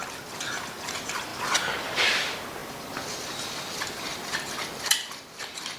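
A kitchen knife blade being drawn back and forth over a slate sharpening stone, a run of soft scraping strokes. This is the final honing stage on the fine slate, smoothing burrs off the edge.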